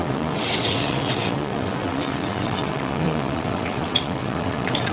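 Steady background din of a busy restaurant dining room, with a short hiss about a second in and a couple of light clicks near the end.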